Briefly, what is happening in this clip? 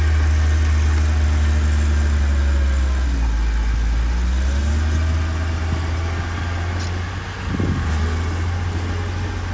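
Diesel engine of heavy earthmoving machinery running, its pitch rising and falling as the revs change.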